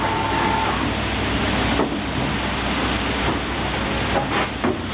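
Cursal TRSI automatic crosscut saw running steadily, with clunks and clicks from its pneumatic clamp and push-feed mechanism as a board is moved into place. A short whine sounds near the start.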